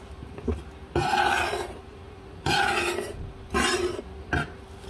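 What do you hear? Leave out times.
Kitchen counter handling sounds: dishes and utensils knocking and scraping.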